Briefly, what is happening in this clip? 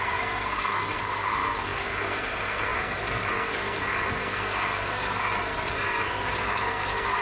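Electric refrigeration vacuum pump running steadily with a continuous mechanical hum. It has pulled the system down to 500 microns and is now shut off from it by the closed manifold valve.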